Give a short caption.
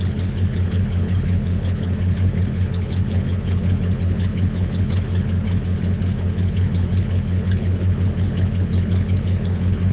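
Vehicle engine idling steadily while warming up after a cold winter start, heard from inside the cab with an even, unchanging low hum.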